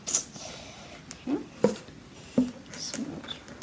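Hands handling and opening food packaging: a few short clicks and rustles, with quiet stretches between them.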